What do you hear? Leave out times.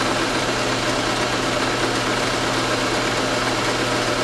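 Motor of a round-column drill press running with a steady hum while it drills a hole in a block of aluminium.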